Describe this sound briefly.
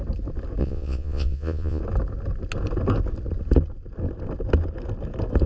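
Underwater sound from a submerged camera: a steady low rumble of water against the housing, swelling louder in stretches, with many scattered sharp clicks.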